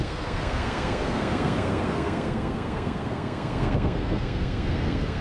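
Ocean surf breaking and rushing in a steady wash, with wind buffeting the microphone in a heavy low rumble.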